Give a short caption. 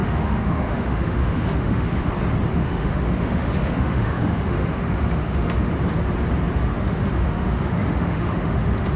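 Steady rumble and running noise of a subway train travelling at speed, heard from inside the carriage.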